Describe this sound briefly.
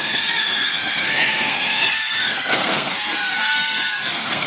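Electric ducted fans of a Flex Innovations FV-31 Cypher radio-controlled VTOL jet whining in flight. The pitch wavers up and down with throttle.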